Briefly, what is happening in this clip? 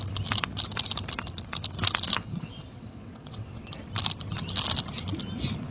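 Bicycle riding along a paved path: irregular clicking and rattling from the moving bike.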